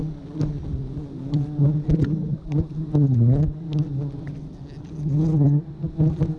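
A swarm of giant honey bees buzzing loudly close around the microphone. The buzz wavers in pitch and twice dips and rises as bees fly close past, about three and a half and five and a half seconds in. Occasional sharp clicks are heard.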